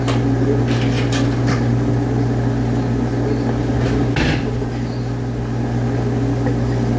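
A steady low hum with a few light clicks and knocks, then about four seconds in one sharp, loud bang of a kitchen cupboard door being shut.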